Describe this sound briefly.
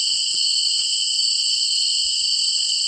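Steady chorus of crickets and other night insects, a continuous high-pitched shrilling in several layers.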